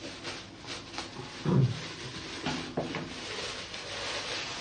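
Plastic wrapping crinkling and rustling as it is cut with scissors and pulled off a fabric lamp shade, with a few short low thumps near the middle as the shade is handled.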